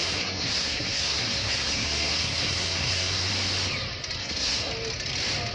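Modified pulling tractor's engine running loud and steady at the end of a pull, its note holding and then easing off about four seconds in. A voice is heard briefly near the end.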